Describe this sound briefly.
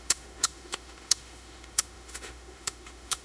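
Mouth sounds of a person eating raw honeycomb: scattered, irregular wet smacks and clicks of chewing and lip-smacking. A steady high-pitched whine runs underneath.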